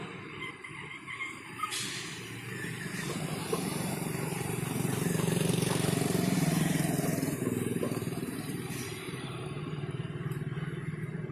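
A heavy vehicle engine running steadily, swelling louder about halfway through and then easing off, with two short knocks before it swells.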